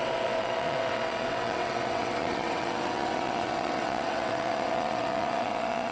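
Rottler S85A surfacing machine running steadily as its cutter mills across an aluminum cylinder head, giving an even hum with a steady whining tone. The cut is a little deeper than needed.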